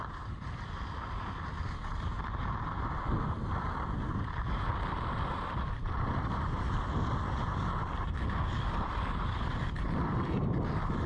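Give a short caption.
Wind rushing over an action camera's microphone, with skis sliding on a groomed piste, as a skier runs downhill.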